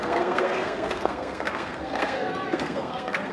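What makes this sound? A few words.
people talking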